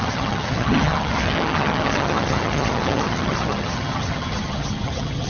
Tide, In the dock
Zoom H2n MS+XY
Tamsui District, New Taipei City, Taiwan, July 2015